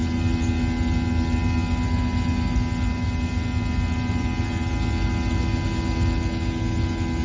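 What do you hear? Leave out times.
Airliner engines heard from inside the cabin while climbing after takeoff: a steady low rumble with several steady humming tones on top.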